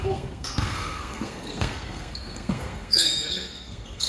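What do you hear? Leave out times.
Basketball bouncing on a hardwood gym floor with repeated impacts, echoing in a large hall.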